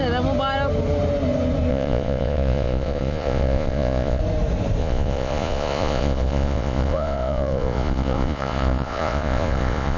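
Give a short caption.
A voice singing long, drawn-out notes with wavering ornaments and slow pitch glides, over the steady low hum of a car driving.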